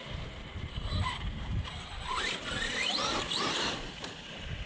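Arrma Big Rock RC monster truck driving: the electric motor's whine rises in pitch in several quick bursts of throttle, about two to three and a half seconds in, over a low rumble from the running gear and tyres.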